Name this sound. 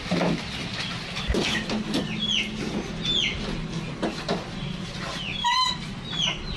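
bird calls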